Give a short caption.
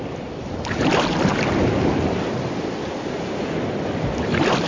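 Recorded ocean water washing in slow swells.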